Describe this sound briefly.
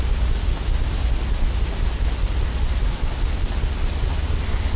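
A steady low rumble of room or background machine noise.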